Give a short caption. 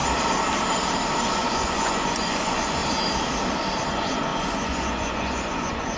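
Loaded coal wagons of a freight train rolling away over the rails, wheels keeping up a steady squeal over the rumble, slowly fading.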